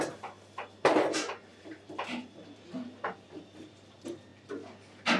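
Irregular knocks and thumps of a wooden rolling pin and the cook's hands working paratha dough on a floured counter, about seven separate hits, the loudest about a second in and just before the end.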